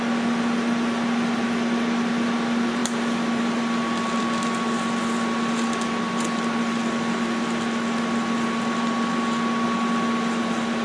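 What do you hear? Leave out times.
Steady electrical hum of a Lincoln TIG200 Squarewave TIG welding set running during TIG welding of silicon bronze: a low tone with a fainter, higher whine, unchanged throughout.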